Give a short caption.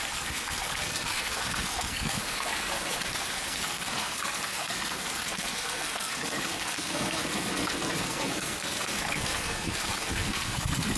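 Steady rain during a thunderstorm, with several low rumbles of thunder coming and going.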